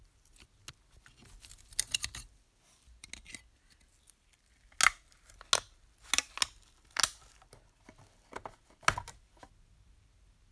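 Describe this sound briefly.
Small rusty metal parts of a clockwork toy locomotive being handled and set down: scattered sharp clicks and light metal taps.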